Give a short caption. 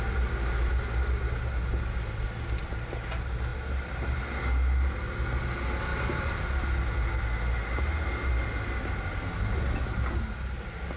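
Jeep Wrangler driving slowly over a dirt trail, its engine running with a low rumble and a steady whine.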